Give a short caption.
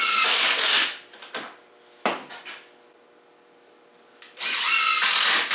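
Cordless impact driver driving screws into a wooden face frame.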